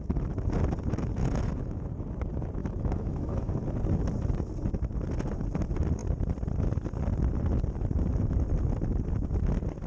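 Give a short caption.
Wind rushing and buffeting over the microphone of a camera riding on a moving ice boat, loud and continuous, with a steady high hiss underneath.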